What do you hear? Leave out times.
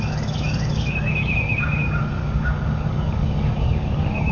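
Outdoor woodland ambience: songbirds chirping in short phrases throughout, with wild turkeys gobbling now and then.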